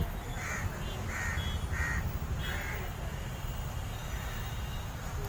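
A bird calling about four times in a row, roughly one call every two-thirds of a second, over a steady low rumble.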